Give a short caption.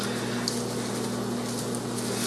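A steady low hum, with a few faint soft clicks and rustles from hands pinching and tucking pastry dough at the rim of a pie dish.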